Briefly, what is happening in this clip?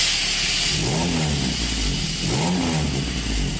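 Car exhaust at the tailpipe, fitted with a manually worked valve made from a used throttle body.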